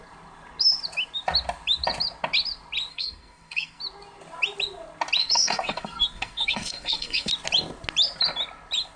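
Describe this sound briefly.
Newly hatched chicks of the green-egg (Araucana-type) breed peeping: many short, high cheeps in quick runs, each sliding down in pitch, over a faint steady hum.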